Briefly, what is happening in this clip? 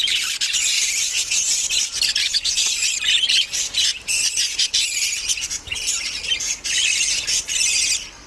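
A flock of budgerigars chattering and chirping without a break, a dense high-pitched twittering with the odd squawk.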